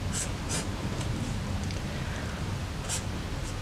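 Faber-Castell Pitt felt-tip pen drawing on sketchbook paper: faint scratchy pen strokes, a few standing out near the start and about three seconds in.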